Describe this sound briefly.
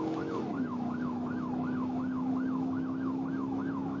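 Police car siren on a pursuing Dodge Charger patrol car, heard from inside the car over engine and road noise.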